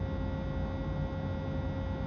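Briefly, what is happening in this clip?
Steady electrical hum, with a thin steady tone above it and no other sound.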